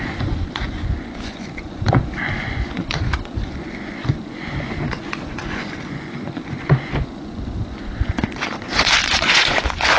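Trading cards being handled and sorted, with scattered light clicks and slaps of card stock. Near the end, a foil booster pack crinkles loudly as it is torn open.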